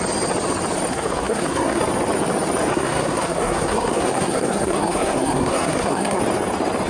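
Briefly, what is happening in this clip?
Helicopter flying with a dense, fast rotor chop and a thin high whine that rises slightly in pitch.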